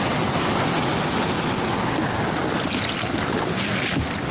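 Steady rushing of flowing floodwater, with a few faint knocks.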